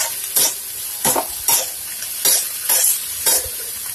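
Metal spatula scraping and tapping on a flat tawa while stir-frying chopped onion, tomato and garlic, with about six sharp strokes over a faint sizzle.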